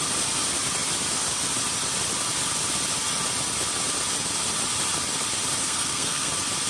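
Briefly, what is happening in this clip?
Band sawmill running steadily: motor and band blade making an even machine noise with a constant high whine.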